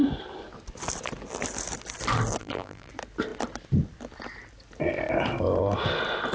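Scattered small clicks and rustles of hands handling plastic Lego parts, with a short louder clatter about one to two seconds in. A faint voice murmurs briefly near the end.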